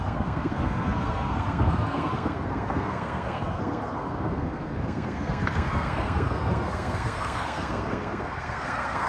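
Wind buffeting the phone's microphone, over a steady rush of road traffic.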